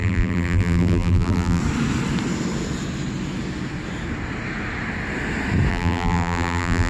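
Wind buffeting the microphone outdoors, a steady low rumble with a wash of hiss that swells slightly near the start and again toward the end.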